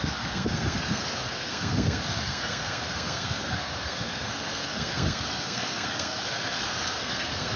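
Hurricane wind and driving rain blowing steadily, with gusts buffeting the microphone every few seconds and a stronger gust near the end.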